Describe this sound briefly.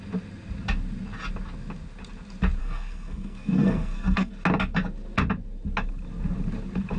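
Human-powered racing vehicle rolling over the road.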